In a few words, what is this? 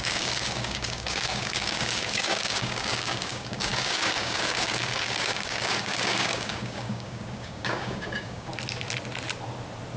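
plastic bag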